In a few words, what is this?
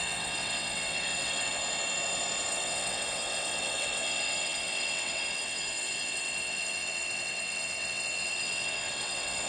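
hub motor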